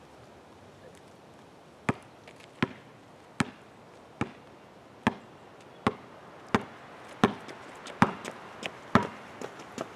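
A basketball bouncing on a concrete driveway: a sharp thud about every three-quarters of a second, starting about two seconds in.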